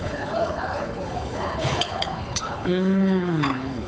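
Knives and forks clinking on ceramic plates, a few sharp clinks about halfway through, followed by a woman's long hummed 'mmm' of enjoyment while tasting the food, dipping in pitch at the end.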